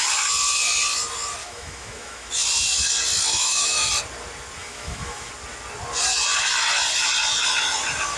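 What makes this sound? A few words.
wire wheel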